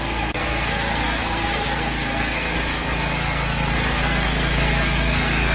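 A steady, low mechanical hum, even in pitch, with a faint hiss above it.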